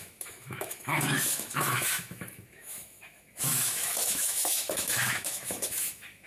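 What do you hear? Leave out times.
A dog growling and whining, with scattered knocks and scuffles.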